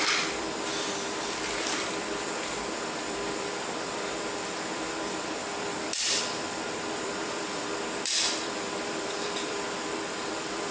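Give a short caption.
Three propane torches burning steadily against a cast iron exhaust manifold, with several sharp metallic clinks and knocks from tools scattered through.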